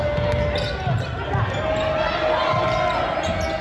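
Basketball dribbled on a hardwood gym floor, a series of low thuds, under the chatter and shouts of spectators in the echoing gymnasium.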